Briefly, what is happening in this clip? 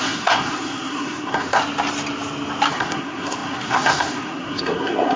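Small clicks, taps and rattles of gloved hands handling wires, connectors and tools while wiring a replacement primary control on an oil burner.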